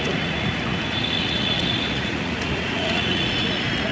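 Steady outdoor background noise with a low rumble, and faint, indistinct voices of people nearby.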